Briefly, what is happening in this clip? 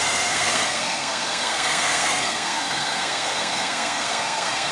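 BaByliss handheld hair dryer running steadily: a constant rush of blown air with a faint steady whine.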